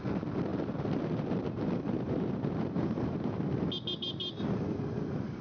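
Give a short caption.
A scooter riding through town traffic.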